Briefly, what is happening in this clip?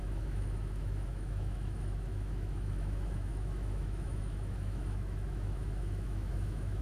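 Chao Phraya Express boat's diesel engine running steadily underway: a loud, even low drone with a hum, mixed with the rush of water and wind.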